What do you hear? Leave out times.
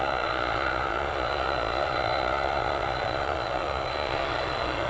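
A Boeing 767-200ER's GE CF6 turbofan engines running at taxi power: a steady rushing hum with a high, steady whine.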